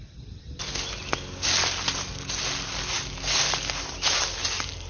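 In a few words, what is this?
bird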